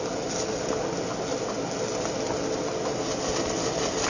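Steady soft hiss with a few faint ticks, from meat skewers sizzling over a charcoal tabletop grill, under a steady low hum.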